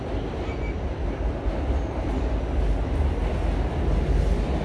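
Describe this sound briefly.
Inside a New York City subway A-train car running at speed through the tunnel: a steady deep rumble of wheels on rail, with faint short high-pitched wheel squeaks now and then.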